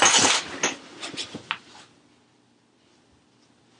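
Rustling, scraping and a few sharp clicks of gear being handled close to the microphone, cutting off to dead silence about two seconds in.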